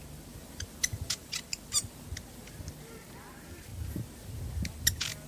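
Fantail giving sharp, high chip calls: a quick run of about half a dozen chips about half a second in, and a few more near the end. A low rumble sits under the later chips.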